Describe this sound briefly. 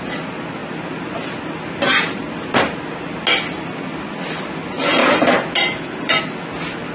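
Metal utensil clinking and tapping against a cast iron tawa as a sada roti is turned while it puffs up: about a dozen separate sharp clinks.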